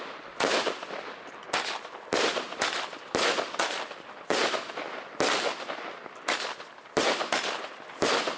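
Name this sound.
firework battery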